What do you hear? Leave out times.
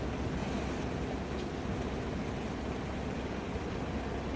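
New Holland combine harvester working in a wheat field: a steady, unbroken running noise of its engine and threshing machinery, with a faint hum under it.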